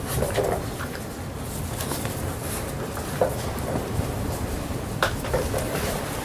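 Six-week-old Labrador retriever puppies playing over toys on a concrete floor: light pattering and scuffling of paws and plush toys, with a few sharp clicks, the clearest about three and five seconds in.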